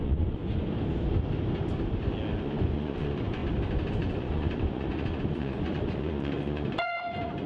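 Loud, steady low rumble of a water taxi's engine mixed with wind on the microphone. Near the end it cuts out for a moment while a short high tone sounds.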